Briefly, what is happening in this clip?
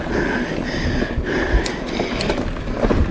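Mountain bike rolling over a dirt trail: tyre and wind noise with scattered knocks and rattles from bumps in the ground.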